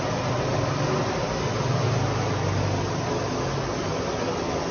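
Hot oil sizzling steadily as battered fish deep-fries in large karahi woks, over a low steady rumble.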